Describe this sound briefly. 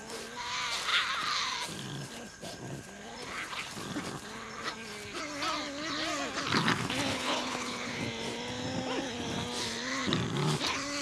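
Tasmanian devils growling and screeching at each other in a contest over a carcass.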